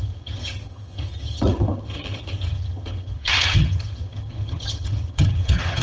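Thumps and scuffling of two children moving about and grappling on a wooden floor, with one short, loud hissing burst about three seconds in and a cluster of low bumps near the end.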